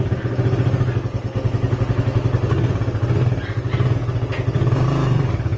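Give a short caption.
Suzuki Raider 150's single-cylinder four-stroke engine running.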